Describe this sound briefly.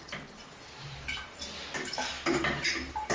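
Irregular metal clinks, taps and scrapes of hand tools (a screwdriver and an adjustable wrench) on a chrome toilet flush valve as it is worked on.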